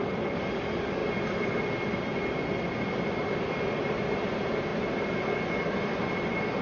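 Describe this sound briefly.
Boeing 777-200LR's GE90 jet engines running at low power as it taxis: a steady rumble with a thin, even high whine.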